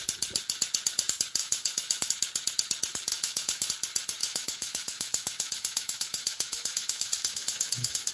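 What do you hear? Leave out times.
Battery-powered Thomas & Friends toy train engines pushing against each other on plastic track, their gearboxes clicking rapidly and evenly like a ratchet.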